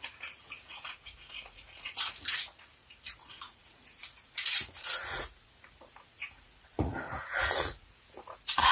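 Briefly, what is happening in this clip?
Close mouth sounds of eating fatty pork adobo and rice: wet chewing and lip smacks in irregular bursts.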